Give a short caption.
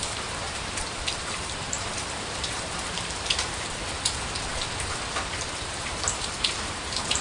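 Steady rain falling, with many separate drops tapping sharply over an even hiss.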